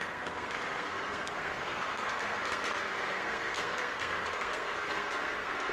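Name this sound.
model train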